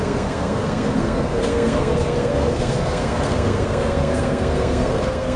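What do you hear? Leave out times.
SMRT MRT train running, heard from inside the car at the door.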